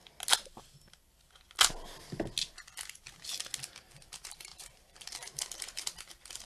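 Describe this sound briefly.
A trading card pack wrapper being torn open by hand.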